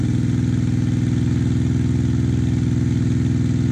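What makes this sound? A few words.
motorcycle engine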